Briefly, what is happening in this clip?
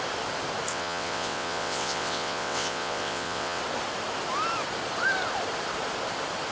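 Steady rushing of flowing water, with a few faint clicks and short chirps over it.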